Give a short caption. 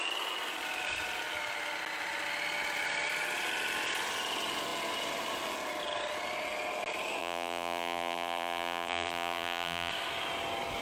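RC car's electric drive motor and geartrain whining as the wheels spin freely off the ground, the whine rising and falling in pitch as the throttle changes.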